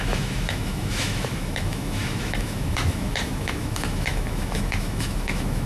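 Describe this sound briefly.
Pencil writing on a clapperboard slate: irregular sharp little clicks and ticks as the point strikes and lifts from the board, over a low steady hum.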